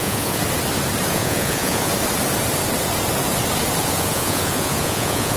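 A huge waterfall rushing: a dense, even noise that holds steady throughout.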